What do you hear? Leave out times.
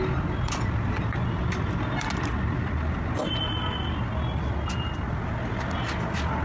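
Steady low background rumble with a few sharp clicks and taps of small tools and a phone circuit board being handled on a workbench.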